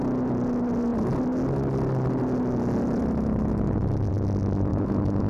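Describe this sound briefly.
KTM 1290 Super Duke R's big V-twin engine under load on track, heard from the bike with wind rush.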